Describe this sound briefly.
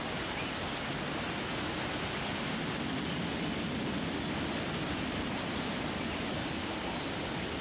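Steady rushing outdoor background noise with a few faint high chirps.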